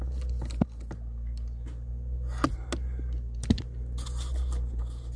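A small screw being undone from the plastic dashboard trim: scattered light clicks and scrapes of the screwdriver and fingers on the screw and plastic, over a steady low hum.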